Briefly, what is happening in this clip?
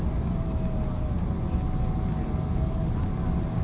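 Steady low rumble inside the cabin of a Boeing 777-300ER rolling on the ground after landing.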